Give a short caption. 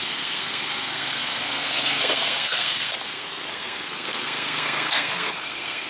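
Vegetables and fried rice sizzling in a steel wok over a gas burner.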